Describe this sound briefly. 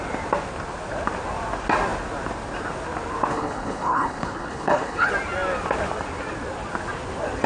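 Tennis rackets striking the ball during a rally.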